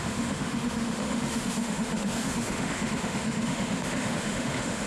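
Harz narrow-gauge steam locomotive and its train, a steady pulsing low rumble with a faint hiss.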